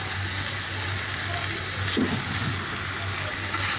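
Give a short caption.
Eggs, spinach and tomatoes sizzling in a non-stick frying pan as a spatula stirs them: a steady hiss with a few sharp knocks of the spatula against the pan.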